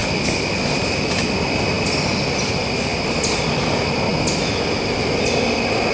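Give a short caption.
Crickets calling as a steady, faint, high insect chorus.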